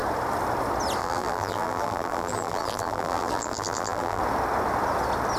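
Sparrows chirping: short, high chirps scattered through, with a quick run of about five about two-thirds through, over a steady low background hiss.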